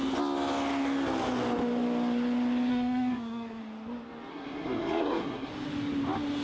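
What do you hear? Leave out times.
Hill climb race car engine running at high revs, its pitch stepping down and climbing again several times with gear changes and lifts for corners.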